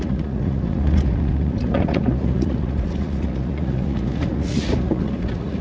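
A car driving slowly, heard from inside the cabin: a steady low engine and road rumble with a few light clicks, and a short hiss about four and a half seconds in.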